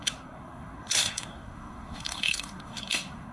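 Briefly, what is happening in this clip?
A camera shutter clicking several times.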